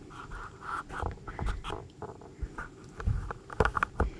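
Raccoons moving and feeding at food bowls: scattered scratching and clicking. A few louder knocks come about three seconds in, as one raccoon climbs onto the cloth-covered table.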